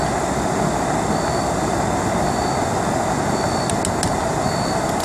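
Steady rushing noise, with a faint high chirp repeating about every two-thirds of a second. Metal tongs click against the pot of boiling broth a few times about three and a half seconds in and again near the end.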